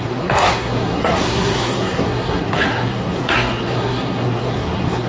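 Steady hum of a shop fan or air-conditioning unit, with four short scuffs or knocks on the concrete floor, the first the loudest.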